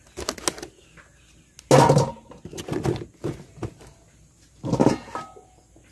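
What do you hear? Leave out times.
Hands washing vegetables in water in a steel basin.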